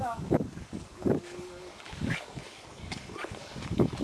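Indistinct voices in short snatches, with wind rumbling on the microphone.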